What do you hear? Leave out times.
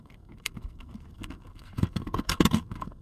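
Plastic casing of an HP Officejet inkjet printer being handled and pried apart: irregular sharp clicks, knocks and rattles as covers and the front tray are worked loose.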